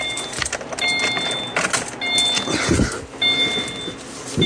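A car's dashboard warning chime, a short two-tone beep repeating about every second, with keys jingling and a few light clicks and knocks.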